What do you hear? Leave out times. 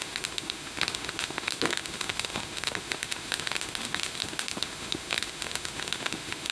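Small fire of dry sticks stacked over a bed of rocks, crackling with many irregular sharp pops and snaps.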